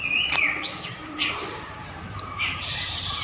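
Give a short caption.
Birds chirping on and off in the background, with faint clinks of a metal wire-mesh skimmer against an aluminium pot as drained rice is lifted out.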